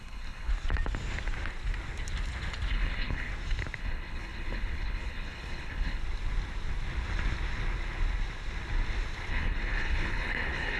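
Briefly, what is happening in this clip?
Wind rushing over the microphone of a camera on a moving road bike, with a steady hiss of tyres on tarmac.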